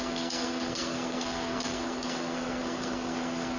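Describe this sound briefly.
Oily hands rubbing and working beard oil through a long beard, making soft, irregular sticky clicks, over a steady low hum.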